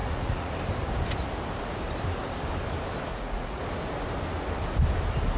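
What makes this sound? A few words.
insect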